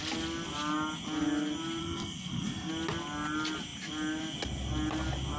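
A metal ladle clinking against an aluminium cooking pot a few times as boiled eel pieces are scooped out, the sharpest clink about three seconds in. Behind it runs a pitched, voice-like sound in short, fairly level notes, over a steady high insect trill.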